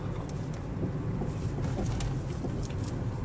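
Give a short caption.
Car cabin noise while driving slowly: a steady low rumble of engine and tyres on the road.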